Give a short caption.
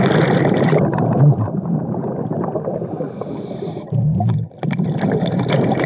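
A diver breathing through a regulator underwater: long stretches of gurgling exhaled bubbles, broken by short pauses between breaths.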